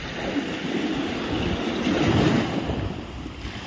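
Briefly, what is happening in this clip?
Small sea waves breaking and washing up a sandy beach.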